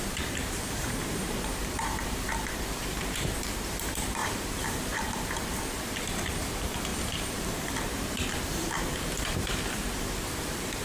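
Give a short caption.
Computer keyboard keys and mouse buttons clicking in short, irregular clusters, over a faint low hum.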